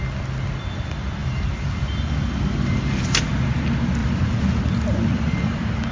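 A steady low motor hum, like an engine running nearby, with one sharp click about halfway through.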